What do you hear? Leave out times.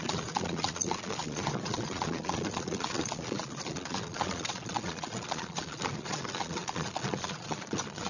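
A horse's hooves clip-clopping steadily on an asphalt road as it pulls a cart.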